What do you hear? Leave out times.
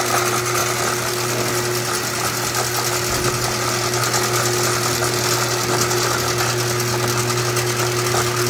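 Overhead Door R80-z commercial garage door opener running on the bench: its electric motor drives the V-belt and roller chain in a steady mechanical run.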